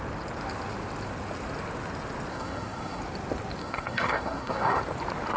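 Sliced onions frying in a pan over a small wood-burning stove, a steady sizzle while a fork stirs them. From about three and a half seconds in, a few knocks and clatters as a wooden cutting board and utensils are handled.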